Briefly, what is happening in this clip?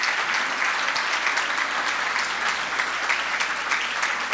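Audience applauding steadily.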